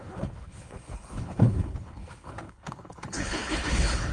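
Land Rover Freelander 2's 2.2-litre diesel engine being started: a thump about one and a half seconds in, then the engine cranks and fires about three seconds in and settles into a steady idle.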